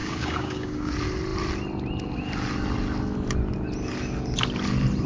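A steady low mechanical hum, with a few faint clicks and a short high chirp about one and a half seconds in.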